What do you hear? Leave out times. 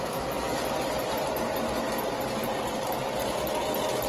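O-gauge model trains running on three-rail metal track: a steady rumble and whir of wheels and motors.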